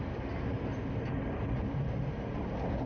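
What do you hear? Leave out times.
Ride noise of a moving train heard from inside the carriage: a steady low rumble of wheels on rail, with scattered clicks over the rail joints.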